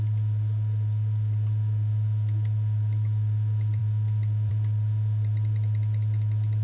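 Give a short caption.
LED mini projector giving off a steady low hum.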